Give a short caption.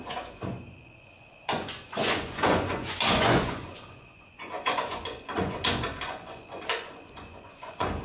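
A car's front bumper being handled and offered up to the front end: irregular knocks, scrapes and rattles as it is shifted against the body, coming in several clusters with quieter gaps between.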